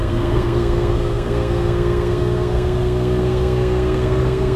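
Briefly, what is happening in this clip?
Pit bike engine running under way at a steady cruising speed, its pitch dipping and picking up again a few times as the throttle is eased off and reopened.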